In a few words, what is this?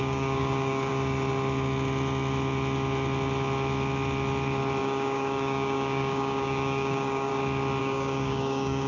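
outboard motor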